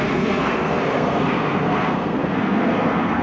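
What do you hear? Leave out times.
Airbus A330-300 airliner's Rolls-Royce Trent 700 turbofans at takeoff thrust as it climbs out and passes overhead.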